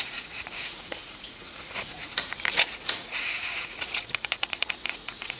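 Newborn puppies suckling at their mother: a run of quick wet smacking clicks, coming fastest, about eight a second, a little past the middle.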